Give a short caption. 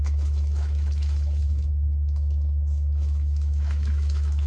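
Thin plastic disposable gloves crinkling and rustling in irregular bouts as gloved hands thread marinated chicken pieces onto wooden skewers, over a steady low hum.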